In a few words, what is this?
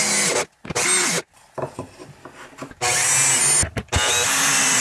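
power drill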